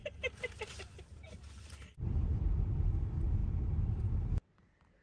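Loud low rumble of a moving car, starting suddenly about two seconds in and cutting off abruptly about two and a half seconds later, after a couple of seconds of voices.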